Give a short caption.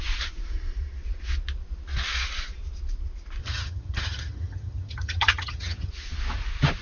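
Paper and plastic wrapping rustling and crinkling as it is handled and unwrapped, in irregular bursts, with a few sharp clicks and taps of small objects set down on a wooden table.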